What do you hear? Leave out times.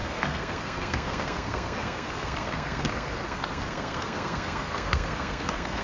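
Steady rain: a continuous even hiss with many scattered individual drops ticking through it.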